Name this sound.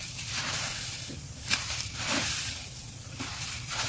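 sponge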